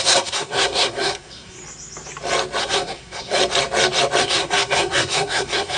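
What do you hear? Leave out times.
Hand saw cutting through wood in quick, even back-and-forth strokes.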